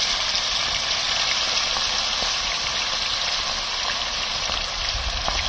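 Masala-coated fish pieces frying in hot oil: a steady sizzle with a few faint pops.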